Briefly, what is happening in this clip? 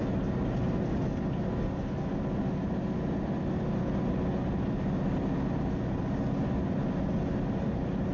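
Interior sound of a Mercedes-Benz O530 Citaro bus on the move: its Daimler OM906hLA diesel engine and ZF automatic gearbox run steadily with a steady hum, over road noise and a few faint rattles.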